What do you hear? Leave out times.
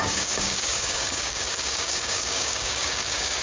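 Potato and tomato curry sizzling in oil in a wok.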